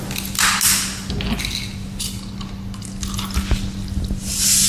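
Water poured from a plastic bottle into a thin plastic cup, a hissy splashing near the end. It comes after two sharp clicks about half a second apart, less than a second in, as the plastic bottle and cup are handled on the table.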